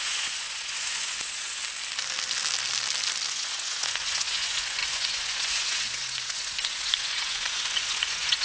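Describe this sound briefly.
Paneer tikka skewers frying in oil on a hot tawa griddle.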